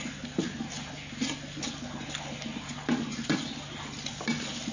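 Metal spatula scraping and knocking against a metal wok as eggs are scrambled into fried spice paste, with a faint frying sizzle underneath. It gives irregular sharp clacks about every half second to second, the loudest two a little after three seconds in.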